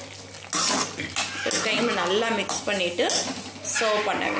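A metal spatula stirring thick vegetable kurma in a metal kadai, scraping and clinking against the pan's sides and bottom.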